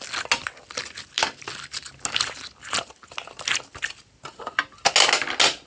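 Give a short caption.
Thick slime being scooped out of a clear plastic compartment case and squeezed and kneaded by hand, making sticky squelching and crackling pops.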